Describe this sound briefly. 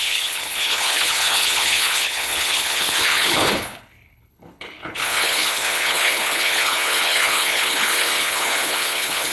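A cordless power driver runs in three spells while driving 7mm screws.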